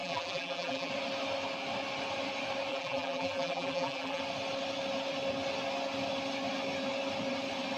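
Log deck machinery of a veneer line running: chain conveyors and their gear motors moving peeled logs, a steady mechanical drone with a constant hum.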